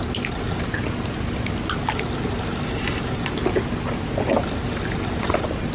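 A person chewing soft food with the mouth, with scattered short wet clicks and smacks.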